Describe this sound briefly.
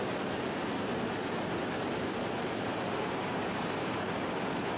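Running poultry-processing line machinery, an even, unbroken rush of noise with no rhythm or pitch.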